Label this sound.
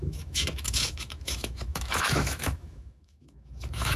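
coin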